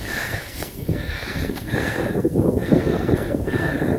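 Wind buffeting the microphone on an open summit: an uneven low rumble that rises and falls with the gusts.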